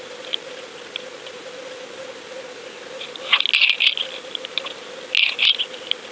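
Underwater camera housing picking up two bursts of rattling clicks about two seconds apart as the camera is jerked about on the line. Under them runs a steady hum and hiss.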